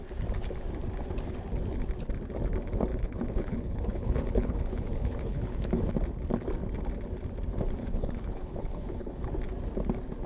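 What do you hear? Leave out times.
Cyclocross bike ridden hard over bumpy grass and dirt: a steady rumble of tyres and frame with constant small rattles, picked up through a camera mounted on the handlebars.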